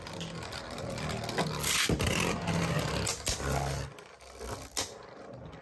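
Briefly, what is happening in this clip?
Beyblade spinning tops launched into a plastic stadium.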